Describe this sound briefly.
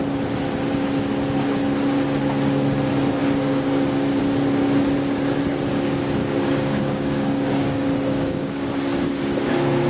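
A boat's engine running steadily at cruising speed, a low hum over the rush of water past the hull and wind.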